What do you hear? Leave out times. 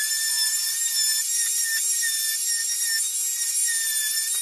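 Harbor Freight variable-speed oscillating multi-tool with a triangle sanding pad running at high speed while it sands thick paint runs off painted wood trim. It makes a steady high-pitched whine.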